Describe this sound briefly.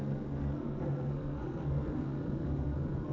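Steady in-cabin drone of a moving car, with a low engine hum and tyre noise on a wet road.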